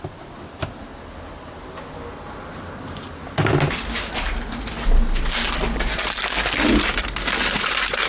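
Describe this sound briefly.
A few faint clicks.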